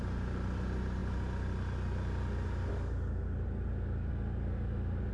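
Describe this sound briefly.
ATV engine running steadily while riding along a gravel forest track.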